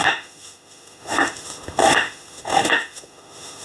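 A knife cutting through beetroot on a wooden cutting board covered with plastic film: four sharp cuts, spaced roughly a second apart.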